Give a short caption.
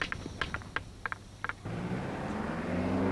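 A few sharp clicks.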